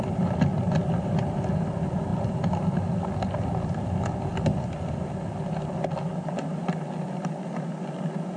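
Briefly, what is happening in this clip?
Model freight train rolling past on the layout: a steady rumble of wheels and drive on the track, with light scattered clicks.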